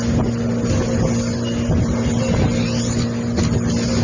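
A small boat's motor running steadily under way, a constant droning hum over rushing noise.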